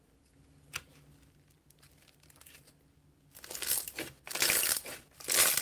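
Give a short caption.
Hands stretching and pressing slime.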